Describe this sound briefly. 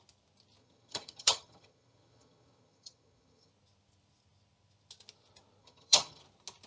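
Plastic keys clicking as they are fitted and pressed into the Amstrad CPC 6128's keyboard plate.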